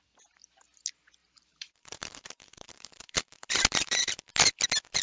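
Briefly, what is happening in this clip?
Clicks, knocks and rattles of a power supply unit being handled and slid back into an HP Compaq Pro 6005 small-form-factor PC case among its cables.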